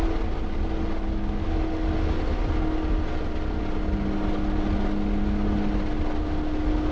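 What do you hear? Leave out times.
2017 BMW M240i's turbocharged 3.0-litre inline-six pulling hard through the gears.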